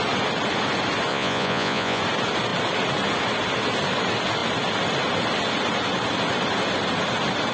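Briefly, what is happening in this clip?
River water rushing steadily over a small rapid.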